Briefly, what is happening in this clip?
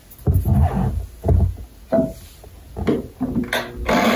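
Handling noises as a 78 rpm shellac record is set up on a phonograph.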